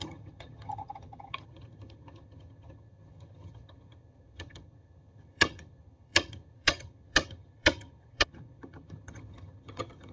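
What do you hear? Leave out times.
Front-panel pushbutton switches of a Pioneer SX-1980 receiver being pressed and handled.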